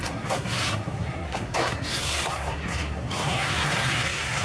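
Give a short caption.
Small twin-motor RC racing boat running in a basin of water, its propellers churning and splashing the water, with the steady hum of its electric motors underneath.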